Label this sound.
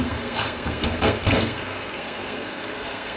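computer fan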